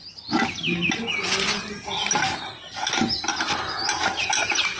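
Several sharp metal clicks and knocks from a Kubota harvester's tension roller and its bracket arm being worked by hand, the loudest about four seconds in. Birds chirp in the background.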